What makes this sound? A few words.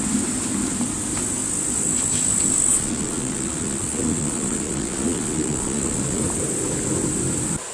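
insects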